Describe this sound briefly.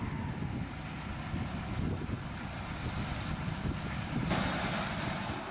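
International 5288 tractor's six-cylinder diesel running steadily under load while pulling a Vermeer 605M round baler through cornstalks, mixed with the baler's machinery noise.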